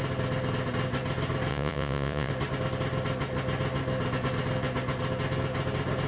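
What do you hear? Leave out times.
2002 Arctic Cat ZR 600 EFI snowmobile's two-stroke twin engine idling steadily.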